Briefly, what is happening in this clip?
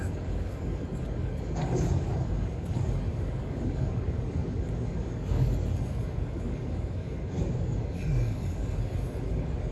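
Freight train of autorack cars rolling past: a steady low rumble heard from inside a car's cabin, with a few faint knocks.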